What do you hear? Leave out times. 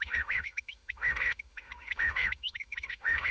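Common quail calling: rapid, overlapping short chirping and rasping 'kerak' notes in quick clusters, with a steady low hum underneath. It is a lure recording played to draw quail in for trapping.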